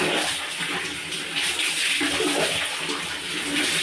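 Tap water running and splashing as hands wash talcum powder out of hair.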